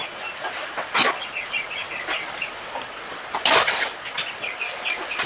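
Sharp clicks and knocks from tools and parts being handled on a workbench, the loudest about three and a half seconds in and a smaller one about a second in. Faint, short, repeated bird chirping runs underneath.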